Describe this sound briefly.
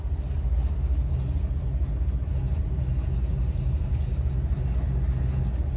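Dodge Coronet's 440 V8 idling with a loud, steady low rumble, heard from inside the cabin. Car wash spray and brushes hiss against the body and glass.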